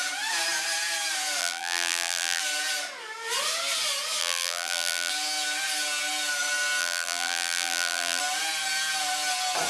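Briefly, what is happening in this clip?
Electric angle grinder working sheet-steel body metal, its motor pitch sagging each time the disc bites and rising again as it is eased off.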